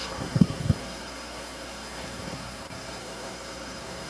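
Steady electrical mains hum, with a few soft bumps and rustles, the clearest a little over half a second in and just before one second, another about two and a half seconds in.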